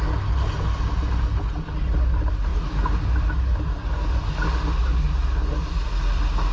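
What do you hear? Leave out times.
Steady low rumble of a sailboat under way, with a faint steady hum above it.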